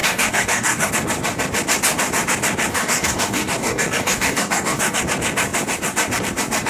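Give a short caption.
Steam locomotive pulling a train away, heard from an open carriage window.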